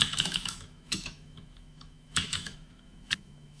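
Typing on a computer keyboard: a quick run of keystrokes at first, then short bursts of keys with pauses between.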